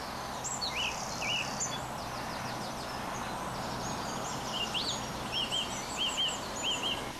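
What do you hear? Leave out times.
Several birds singing and calling: rapid high trills and short chirps from different birds, overlapping, over a steady outdoor background hiss.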